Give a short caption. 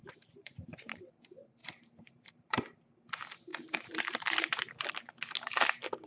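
A few light clicks and taps of handling.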